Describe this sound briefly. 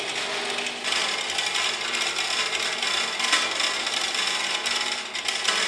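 Manual chain hoist being worked to lower a heavy steel propane tank: a steady metallic rattle of the hand chain running through the hoist, starting suddenly.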